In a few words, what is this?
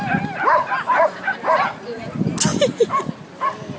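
dog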